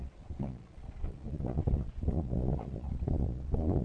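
Wind buffeting the microphone on an open boat: irregular low rumbling gusts that rise and fall every second or so.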